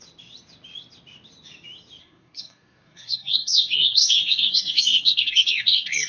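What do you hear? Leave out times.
Male ultramarine grosbeak (azulão) singing: fast, high warbled phrases in several bouts.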